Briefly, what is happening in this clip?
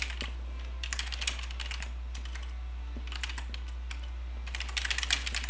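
Typing on a computer keyboard in several quick runs of keystrokes with short pauses between them, over a steady low hum.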